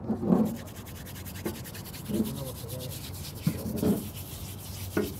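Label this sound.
brush scrubbing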